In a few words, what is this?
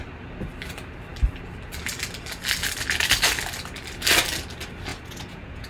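foil wrapper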